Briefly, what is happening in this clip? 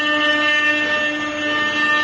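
Wood CNC router with several high-speed spindles running at a steady, high-pitched whine while its bits carve wooden figures turning on rotary axes, with a hiss of cutting noise underneath.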